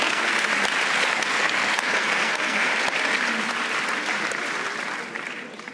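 Audience applauding, a dense clapping that fades away over the last second and a half.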